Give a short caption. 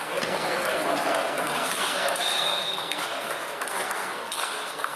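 Table tennis balls clicking off the table and bats in rallies, several tables at once, over a steady background of people's voices.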